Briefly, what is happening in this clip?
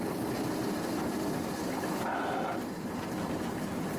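Home-built, wood-fired one-third-scale Shay steam locomotive on 12-inch gauge track, heard from the car it is pulling: a loud, steady running noise of the engine and rolling train.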